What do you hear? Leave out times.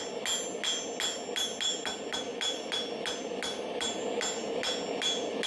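Mr. Volcano Hero propane forge burner running with a steady rush.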